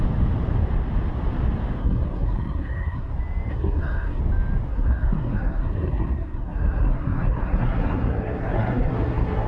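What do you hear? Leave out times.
Wind rushing over the microphone in paraglider flight, with a paragliding variometer beeping in short tones whose pitch steps up and down, signalling the climb rate in lift.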